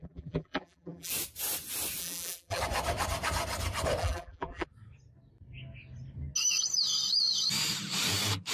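Hand filing on a metal sword crossguard in several short passes with pauses between them, one passage made of quick even strokes. Near the end, a louder stretch carries a wavering high squeal.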